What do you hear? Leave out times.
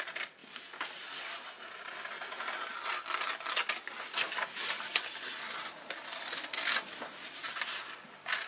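Scissors cutting through an iron-on transfer paper sheet: a long run of short snips, with the paper rustling as it is turned.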